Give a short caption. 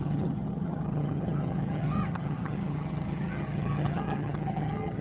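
Indistinct, distant voices of players and spectators calling out across an outdoor soccer field, scattered short calls throughout, over a steady low background hum.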